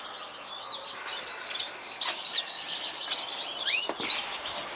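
Small caged birds, canaries among them, chirping and twittering in quick, high calls, with a few louder calls about two and four seconds in.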